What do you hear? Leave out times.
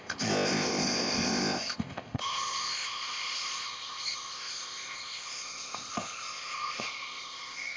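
Handheld power drill boring into pine boards.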